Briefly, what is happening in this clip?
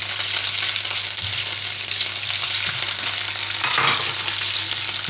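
Peeled prawns and chopped garlic frying in hot oil in a nonstick pan, a steady sizzling hiss. Scattered knocks and scrapes come from stirring with a silicone spatula.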